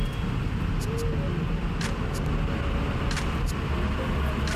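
Road and engine noise heard from inside a moving car's cabin: a steady low rumble, with a few light clicks scattered through it.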